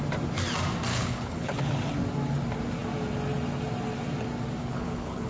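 Cordless drill-driver running in two short bursts about a second in, driving a screw through a mounting tab into a sheet-metal enclosure, over a steady low mechanical hum.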